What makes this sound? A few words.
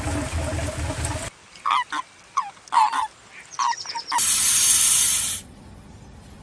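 toad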